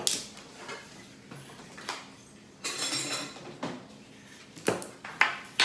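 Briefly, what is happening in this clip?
Tableware being handled and set down on a wooden table: a series of knocks and clinks from a metal spoon and glass containers.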